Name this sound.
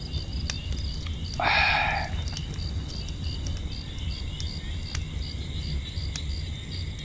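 cricket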